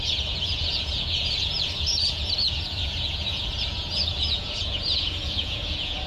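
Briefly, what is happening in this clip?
A crowded crate of day-old chicks peeping.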